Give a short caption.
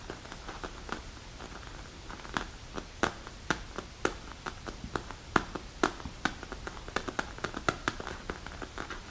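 Long natural fingernails tapping and scratching on a black leather-look padded manicure hand rest.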